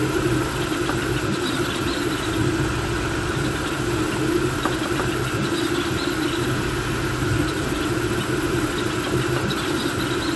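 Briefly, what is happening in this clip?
Voron V2.4 3D printer printing at high speed: the stepper motors of its CoreXY gantry hum, their tone shifting with each quick move, over the steady whir of its cooling fans.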